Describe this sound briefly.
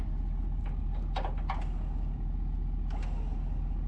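Truck engine idling steadily, with a few sharp metal clanks of tie-down chains being handled on a car-hauler trailer deck.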